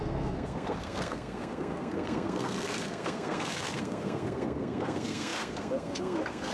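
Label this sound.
waves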